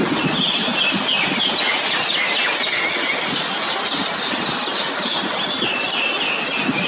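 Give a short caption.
Outdoor tree-canopy ambience: many short, high bird chirps over a steady background hiss, with leaves and branches rustling.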